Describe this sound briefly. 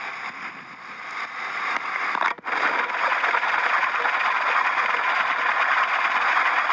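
Steady rushing wind noise on an action camera as it falls from a light aircraft and tumbles in free fall.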